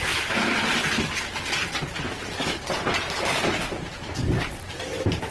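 Scattered rustling and light knocks from a person moving about a small room and handling things, throwing something into a trash can.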